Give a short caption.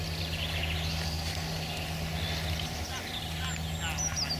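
Small birds chirping and calling over a steady low hum.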